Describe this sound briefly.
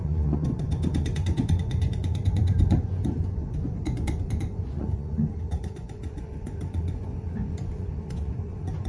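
Small wire whisk beating eggs into a milk-and-oat batter in a ceramic bowl: a fast, continuous rattle of the wires clicking against the bowl.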